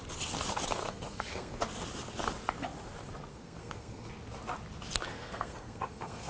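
Sheets of paper rustling and being handled, faint, with scattered small taps and one sharper click about four and a half seconds in.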